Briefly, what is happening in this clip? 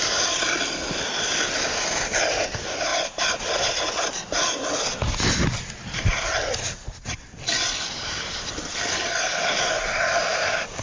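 Snow glissade: a continuous scraping hiss of a body and clothing sliding fast down a steep snow slope.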